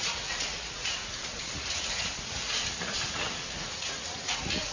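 Hailstorm with heavy rain: a dense, steady hiss of falling rain crowded with sharp hailstone hits on hard ground, with a few deeper thumps near the end.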